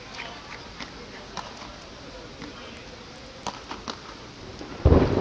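Beach tennis rally heard faintly: a few sharp pops of paddles striking the ball, then a sudden loud rush of noise near the end.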